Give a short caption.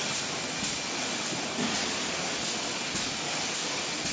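Automatic wire mesh welding machine running: a steady hiss with a fast, even run of sharp clicks as its rows of pneumatic welding cylinders cycle.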